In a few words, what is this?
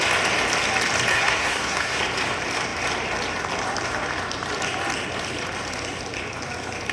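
crowd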